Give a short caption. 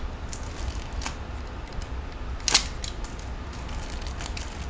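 A utility knife cutting and pulling away the clear plastic film wrapped around a headset's headband: irregular sharp crackles and clicks of plastic, over a low steady hum.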